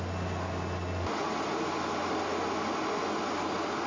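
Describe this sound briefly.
Steady hum and rushing noise of launch-pad ground equipment around a rocket on the pad, with a strong low drone and a faint high whine that wavers in pitch.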